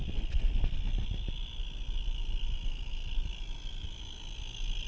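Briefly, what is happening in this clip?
Low rumble and clatter of small wheels rolling over garden-railway track, heard from on board the moving train, under a steady high hiss.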